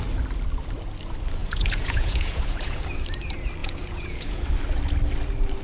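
Shallow seawater sloshing, with a low rumble of wind on the microphone and a few faint clicks.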